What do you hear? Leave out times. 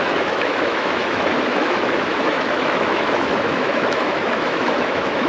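A swollen mountain river running high and rushing steadily over a ford.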